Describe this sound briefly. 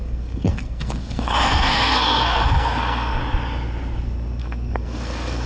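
A person breathing audibly.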